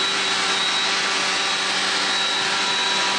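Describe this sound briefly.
Hair dryer running steadily: a continuous rush of air with a high motor whine and a low hum underneath.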